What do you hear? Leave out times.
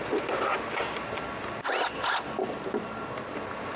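Plastic engine-bay trim and covers of a BMW E46 being handled and pulled loose: scattered clicks and scrapes.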